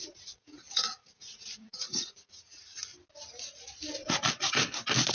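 Bathua and methi greens being cut on a daraat blade: faint rustling of the leaves, then a quick run of crisp slicing strokes a little past halfway. A short metallic clink with a ringing tone comes near the end.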